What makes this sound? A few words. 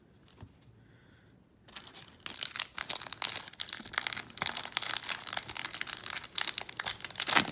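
card pack wrapper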